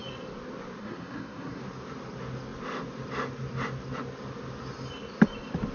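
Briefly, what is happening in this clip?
Honeybees buzzing steadily around an open-air hive.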